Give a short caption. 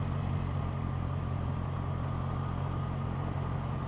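Engine of an old tractor running steadily as the tractor drives along, an even low hum that holds one pitch.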